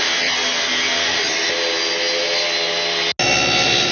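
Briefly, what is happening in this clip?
A Festool track saw cutting a glued-up walnut and hickory panel with a steady whine.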